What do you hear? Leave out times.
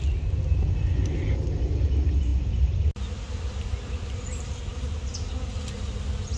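Outdoor ambience.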